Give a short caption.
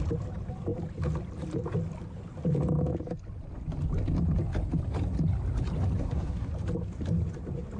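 Wind buffeting the microphone, with water slapping and splashing against the hull of a Hobie Mirage Adventure Island sailing kayak under way on choppy water.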